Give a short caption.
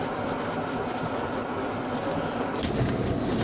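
Crosnes (Chinese artichoke tubers) and coarse salt rubbed hard inside a cloth kitchen towel.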